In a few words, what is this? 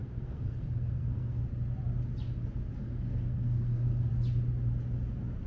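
machine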